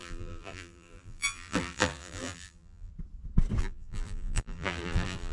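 Irregular knocks, clicks and rustles of handling, with no motor running.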